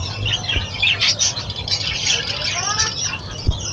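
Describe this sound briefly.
Parrot chicks chirping continuously in quick, high-pitched begging calls.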